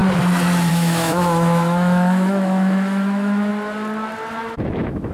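Alpine A110 rally car's four-cylinder engine held at high, steady revs as it drives through a hairpin, with a brief dip in pitch about a second in. Near the end it gives way abruptly to wind buffeting the microphone.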